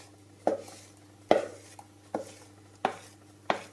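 Wooden spatula knocking and scraping in a plastic mixing bowl as cake batter is worked out: five sharp knocks, about one every three-quarters of a second, over a low steady hum.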